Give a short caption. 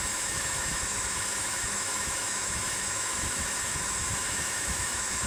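Old bench-mounted motor running a spinning abrasive wheel.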